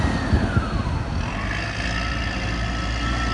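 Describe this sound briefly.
Caterpillar 120M motor grader's diesel engine running steadily under load as the grader scrapes and clears the road bed.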